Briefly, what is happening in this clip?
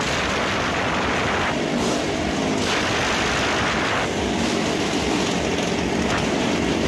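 Several motorcycle engines running at steady high revs as the bikes circle the vertical wooden wall of a wall-of-death drum, a loud continuous drone whose tone shifts a few times as the bikes pass.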